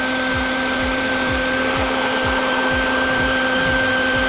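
Shop vac running steadily at full speed, a constant motor whine over rushing air, its exhaust blowing on a small test wind turbine. A low pulsing repeats underneath about two to three times a second.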